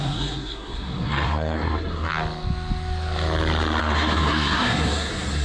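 XLPower 550 radio-controlled helicopter flying aerobatics. Its rotor and drivetrain whine rises and falls in pitch as it manoeuvres, and the blades swell into a louder rush about three and a half seconds in.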